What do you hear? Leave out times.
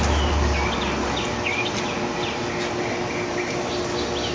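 A small bird chirping over and over in short, sharp notes.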